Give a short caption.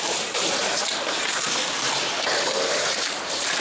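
Skateboard wheels rolling over rough concrete, with a few sharp clacks of the board striking the ground.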